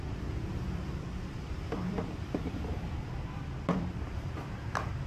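Short clinks and knocks of tableware being handled on a restaurant table, about five of them from one and a half seconds in, the loudest two near the end, over a steady low background rumble.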